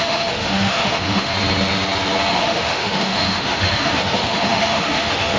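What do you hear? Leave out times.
Electric detail sanders running steadily against a plastic motorcycle fairing, levelling cured thin CA glue into the paint with a continuous motor drone.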